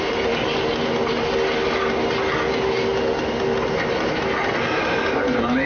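Steady droning tone over a rumbling hiss, with indistinct voices coming in about four and a half seconds in.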